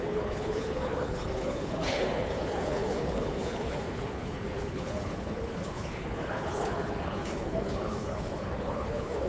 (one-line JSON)
{"title": "Ceska sporitelna bank, interior", "date": "2011-04-03 10:26:00", "description": "inside of the neorenessance building of the Bank, former museum of Klement Gottwald.", "latitude": "50.09", "longitude": "14.42", "altitude": "204", "timezone": "Europe/Prague"}